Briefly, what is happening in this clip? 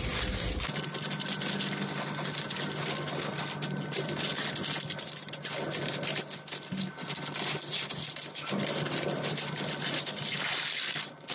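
Baking parchment crinkling and rustling under raw lamb shoulders as they are handled and turned.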